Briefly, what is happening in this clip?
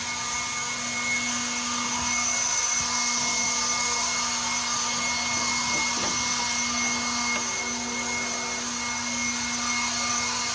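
Handheld leaf blower switching on and running steadily, a continuous whine of its motor and fan with airflow rushing as it blows leaves off a garden bed.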